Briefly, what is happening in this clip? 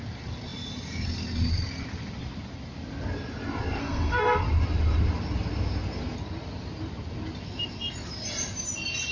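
Busy city road traffic heard from inside a moving vehicle with an open window: a steady engine and road rumble.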